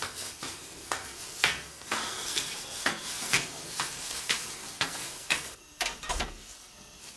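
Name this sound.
footsteps, door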